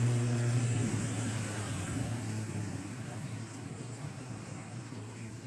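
A car engine running close by, a steady low hum that fades over the first few seconds, over street traffic noise.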